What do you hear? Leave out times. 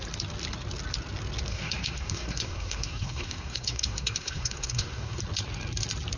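Wood campfire crackling and popping: irregular sharp snaps over a low, steady rumble of the burning fire.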